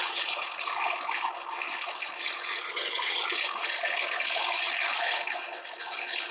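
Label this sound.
boring mill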